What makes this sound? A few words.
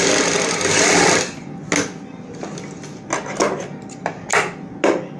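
sewing machine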